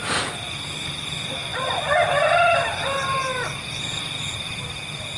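A rooster crowing once, a single call of about two seconds starting near the middle, over the steady high trill of crickets.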